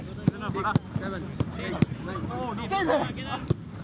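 Footballs struck by players' feet in a quick passing drill: about five sharp kicks at irregular spacing, over players' voices calling out on the pitch.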